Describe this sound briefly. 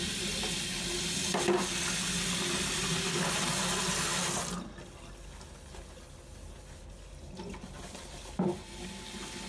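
Kitchen tap running into a stainless steel sink, splashing over hands being washed, with a few sharp knocks.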